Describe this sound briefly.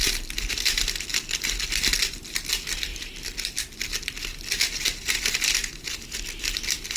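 GAN 11 M Pro 3x3 speedcube turned fast by hand: a dense, rapid run of plastic clicks and clacks from the layers.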